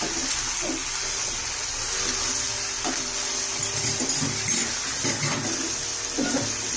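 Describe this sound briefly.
Pork pieces sizzling in a pan, stirred with a spatula that scrapes and knocks against the metal.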